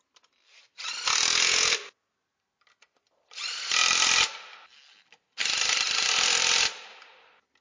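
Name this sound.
cordless ratchet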